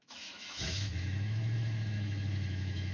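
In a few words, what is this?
truck engine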